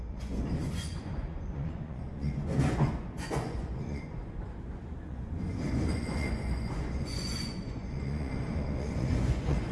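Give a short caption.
Manchester Metrolink M5000 trams passing close by over pointwork. There is a steady low rumble of wheels on rail.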